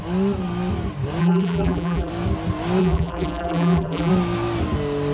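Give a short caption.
Side-by-side UTV engine heard from inside the cab.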